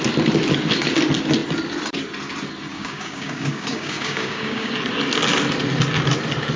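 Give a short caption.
Hornby OO gauge model of a Coronation-class steam locomotive running on the layout: its electric motor whirring and its wheels clicking quickly over rail joints and points.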